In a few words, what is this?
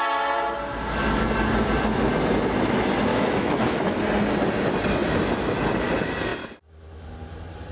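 train horn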